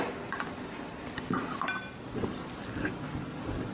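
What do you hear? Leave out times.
Cooking oatmeal in a pan: a wooden spoon knocks and scrapes among the oats.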